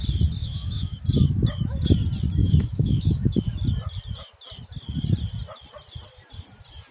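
Wind buffeting the microphone in low gusts, with a bird chirping rapidly over it, a few short high calls a second, which stop about five and a half seconds in.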